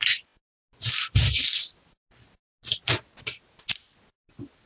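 Hands pressing and rubbing a freshly glued cardboard pocket flat onto a paperboard folder: scattered scuffs and rustles of paper under the palms. The loudest is a cluster with a dull thud a little over a second in, followed by a few shorter scrapes.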